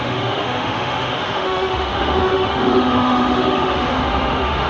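Model passenger train running past on its track: a rumble of wheels and drive, with a steady whine, getting louder about two seconds in as the train comes close.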